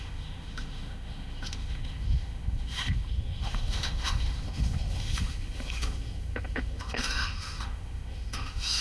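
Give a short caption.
Pond water splashing and trickling as a metal bowl is dipped in and its contents flung out onto the surface.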